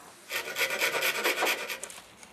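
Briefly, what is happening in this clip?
Fine-toothed handsaw cutting softwood, in several runs of quick rasping strokes with short pauses between them. Later the sawing gives way to scattered knocks and short scrapes.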